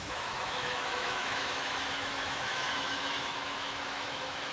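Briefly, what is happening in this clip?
OO gauge model trains running on a layout.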